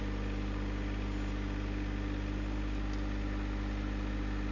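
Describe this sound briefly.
John Deere 1025R compact tractor's three-cylinder diesel engine running steadily as the tractor drives along.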